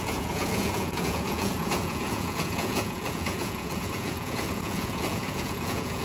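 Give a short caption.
Motor-driven grinding machine running steadily: an upright wooden pestle turning in a wide metal bowl, grinding a coarse mixture of seeds and nuts with a constant hum and rasp.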